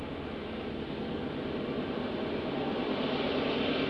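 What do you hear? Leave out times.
Several Union Pacific diesel-electric locomotives running hard as they come out of a tunnel.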